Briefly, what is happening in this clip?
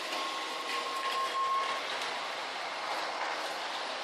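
Zato Blue Devil twin-shaft shear shredder tearing up scrap steel.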